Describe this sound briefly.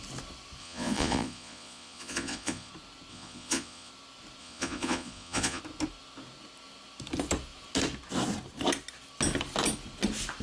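Scattered clicks and clinks of small metal ukulele tuner hardware being handled and fitted onto the headstock with the fingers and a small metal tool, some single, some in quick runs.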